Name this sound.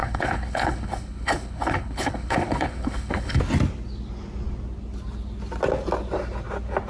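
chainsaw cover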